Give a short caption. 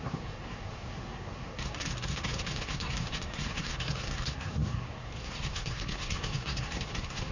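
Typing on a stock Feker Alice 80 mechanical keyboard with NK Silk Olivia linear switches and Cherry-profile PBT doubleshot keycaps: quiet, rapid key clacks in runs with short pauses.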